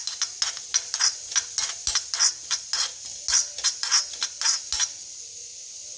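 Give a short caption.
A metal spoon stirring and scraping sesame seeds as they dry-roast in a small pan.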